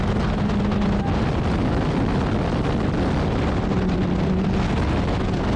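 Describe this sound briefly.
Can-Am Maverick X3 Turbo RR's turbocharged three-cylinder engine, breathing through an HMF single exhaust, running at a steady cruising pitch while driving along a gravel trail. The drone holds a constant pitch.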